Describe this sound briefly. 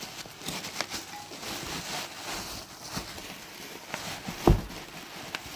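Bubble wrap rustling and crinkling as it is pulled away by hand from a cast-metal train horn manifold.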